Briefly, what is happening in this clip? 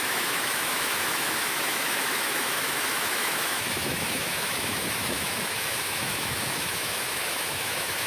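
Water pouring over a small concrete weir and splashing into the basin below: a steady rushing splash.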